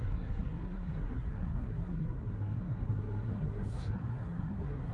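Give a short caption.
Mitsubishi Lancer's 1.6-litre 4G18 four-cylinder engine under way.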